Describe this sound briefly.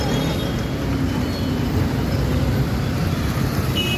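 Steady motor traffic: scooters, motorcycles and auto-rickshaws running past close by, with a few short high tones scattered through it.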